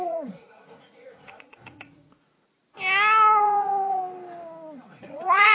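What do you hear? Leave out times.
Two-month-old kitten meowing.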